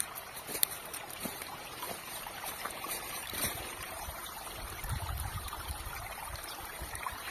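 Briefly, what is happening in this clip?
Shallow rainwater runoff trickling over the ground in a faint, steady wash, the flow swollen after rain.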